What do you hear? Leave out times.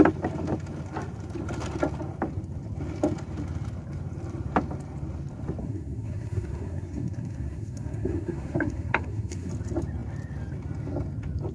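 Fishing net being handled over the side of a wooden outrigger boat: scattered taps and knocks against the hull.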